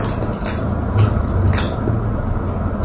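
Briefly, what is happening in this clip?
Close-up chewing of a soft, chewy dumpling.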